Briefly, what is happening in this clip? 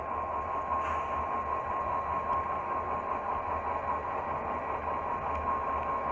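Model railway freight train running steadily along the track, heard from on board: a constant mechanical hum with a steady high whine.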